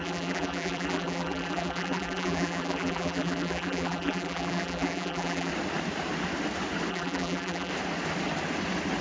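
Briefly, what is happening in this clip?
Creek water pouring over rocks in a small cascade, a steady rushing splash.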